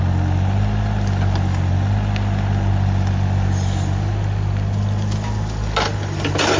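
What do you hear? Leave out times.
Takeuchi TB135 mini excavator's diesel engine running steadily as it works, with scattered knocks and metal clanks from the bucket and arm as it digs out brush and stumps.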